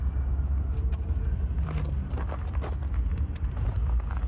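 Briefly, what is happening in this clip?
Split firewood logs being loaded into a steel firebox, knocking against the metal and against each other in a series of separate knocks, over a steady low rumble.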